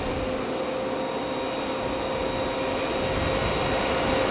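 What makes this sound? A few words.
crane truck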